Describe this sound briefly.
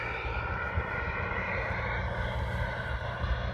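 Twin KingTech K-85 model jet turbines of a Mibo A-10 Warthog in flight.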